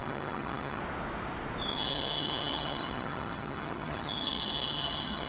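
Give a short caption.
Steady station-platform noise around a stopped electric train.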